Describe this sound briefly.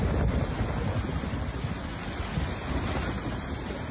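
Landslide of mud and rocks pouring down a steep hillside: a continuous rushing noise.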